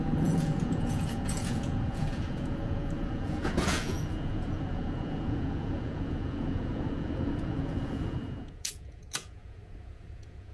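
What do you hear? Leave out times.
Running noise of the Sunrise Izumo sleeper train (a 285 series electric multiple unit) heard from inside the carriage: a loud, steady low rumble from the wheels and rails, with occasional clicks and knocks.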